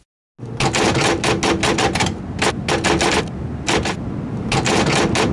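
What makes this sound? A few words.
typing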